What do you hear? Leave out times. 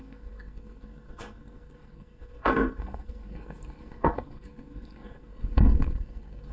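Glass shot glasses set down on a table: a few short knocks spread through a quiet stretch.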